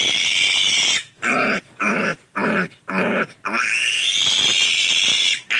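Three-day-old piglet squealing in distress while held and castrated, long high squeals at the start and end with a run of short cries in the middle.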